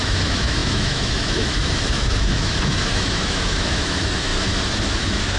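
Steady rushing noise with a low rumble: roadside street ambience with motorbike traffic.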